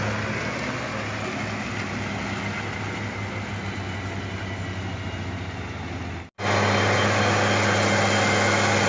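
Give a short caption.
Heavy diesel engines running steadily: a wheeled tractor chained to a mud-stuck box truck.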